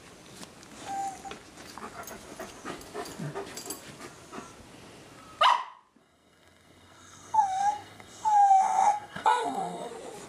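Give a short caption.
Dogs whining.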